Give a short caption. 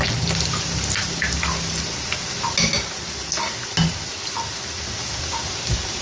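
Breaded potato cutlets shallow-frying in hot oil in a pan: a steady sizzle with many small pops and crackles.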